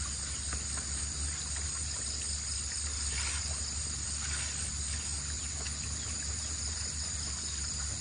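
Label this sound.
insects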